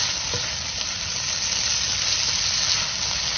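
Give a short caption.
Squid and vegetables sizzling in a wok while a spatula stirs them: a steady high hiss of frying with a few light scrapes and taps of the spatula against the pan.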